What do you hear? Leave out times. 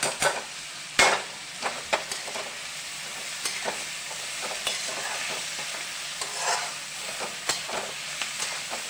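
Chopped vegetables sizzling in hot oil in a metal kadhai while a metal spatula scrapes and clinks against the pan as they are stir-fried.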